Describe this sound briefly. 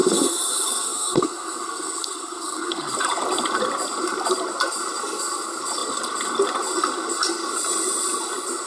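Underwater sound around a scuba diver.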